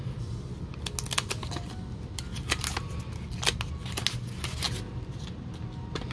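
Hands handling trading cards and a wax-paper card pack: scattered rustles, taps and clicks, busiest in the middle, over a steady low hum.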